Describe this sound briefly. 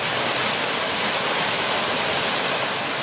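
A small rain-swollen brook rushing in white-water rapids over and around rocks: a loud, steady rushing of water with gentle swells.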